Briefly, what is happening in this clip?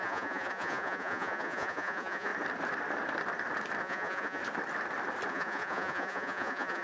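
Hail mixed with rain pelting the roof of a house and the ground: a loud, steady clatter of countless small impacts with no let-up.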